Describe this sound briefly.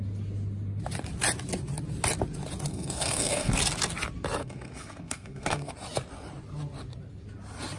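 A steady low hum.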